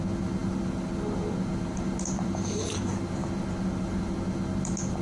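Computer clicks: two quick pairs of sharp clicks, about one and a half seconds in and near the end, with a brief rustle between them, over a faint steady electrical hum.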